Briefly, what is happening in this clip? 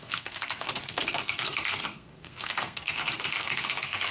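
Rapid typing on a computer keyboard.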